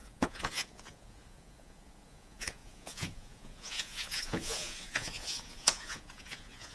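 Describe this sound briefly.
Paper and cardboard handling: a CD booklet's pages and a cardboard digipak sleeve rustling and clicking under the hands.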